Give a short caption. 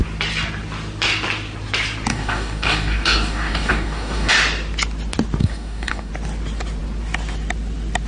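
Handling noise from a phone being moved around: a run of short brushing rustles.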